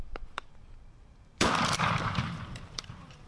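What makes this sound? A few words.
shotgun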